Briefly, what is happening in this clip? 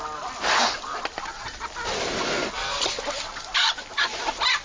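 Farmyard chickens clucking, with other fowl calling among them in short, scattered calls.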